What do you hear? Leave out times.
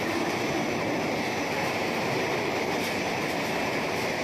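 Snack chip production line machinery running: dough-sheeting rollers, cutter and conveyors make a steady, unbroken machine noise.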